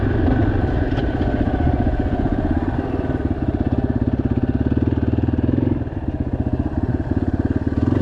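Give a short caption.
Yamaha XT250's air-cooled single-cylinder four-stroke engine running steadily while the bike is ridden at low speed. Its note dips and picks up again a few times as the throttle eases off and opens.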